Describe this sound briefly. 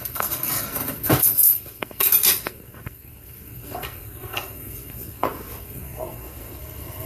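A metal spoon and cookware clinking and knocking against a frying pan and dishes. The sharp clicks come in scattered clusters.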